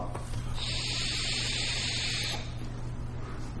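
A drag on a Morpheus V2 vape tank: a steady hiss of air drawn through its airflow holes and over the firing coil, lasting about two seconds, with the airflow being compared between settings. The hiss fades into a fainter rush before speech resumes.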